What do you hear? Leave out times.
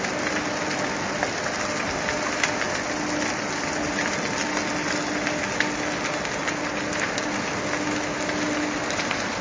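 Large fire burning through mountain pine beetle–infested conifers, crackling with dense popping over a steady rush. A low hum comes and goes underneath.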